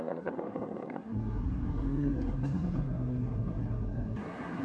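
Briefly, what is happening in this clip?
BMW M2 Competition's twin-turbo straight-six running through a loud aftermarket PCW exhaust. It accelerates hard again and again, the engine note climbing through the revs and dropping back at each gear change.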